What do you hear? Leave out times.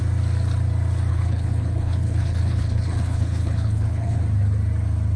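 Off-road vehicle's engine running with a steady low drone as it drives along a muddy, waterlogged dirt track.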